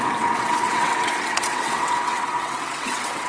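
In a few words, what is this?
water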